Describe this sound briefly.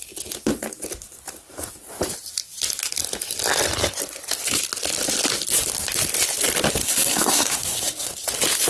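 Clear cellophane shrink wrap being torn and crinkled as it is peeled off a steelbook disc case: a few light clicks.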